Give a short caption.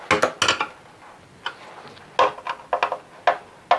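Scattered light clicks and knocks, about six in all, from a moped's leg-shield panel and its fixings being handled and fitted.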